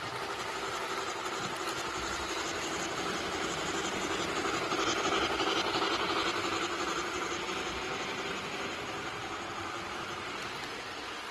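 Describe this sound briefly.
Two HO scale model GS-4 steam locomotives and their passenger cars running on track, a steady running noise of motors and wheels on rail.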